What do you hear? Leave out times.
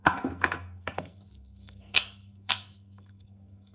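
Silicone pop-it fidget toys, their bubbles pressed in one at a time.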